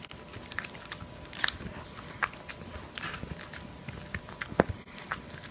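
Boston terrier gnawing and tearing at a boiled pork rib. There are faint, scattered clicks and smacks of teeth on meat and bone, a few of them sharper in the second half.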